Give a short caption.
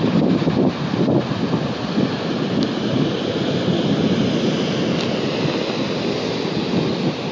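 Wind buffeting the microphone, with ocean surf beneath.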